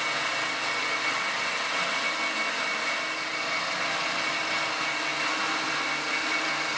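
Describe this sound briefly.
Circa-1948 Gorton 8-1/2D vertical milling machine running.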